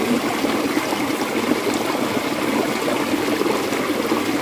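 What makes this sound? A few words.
stream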